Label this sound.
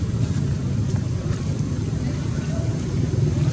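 background rumble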